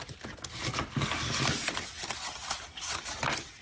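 Paper banknotes and a clear plastic cash pocket being handled: crisp rustling with a run of small taps and clicks, and one sharper click about three and a half seconds in.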